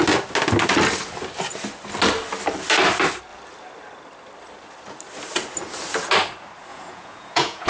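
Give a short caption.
Bursts of knocking and rubbing against wooden cabin woodwork and fittings, in two clusters.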